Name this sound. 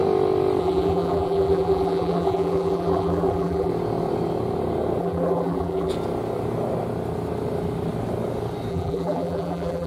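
siren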